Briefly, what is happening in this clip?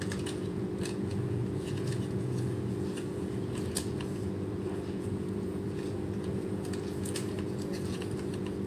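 Scattered light clicks and rustles of hands handling a small plastic toy quadcopter and the wrapped chocolate bar being tied onto it, over a steady low hum. The drone's motors are not running.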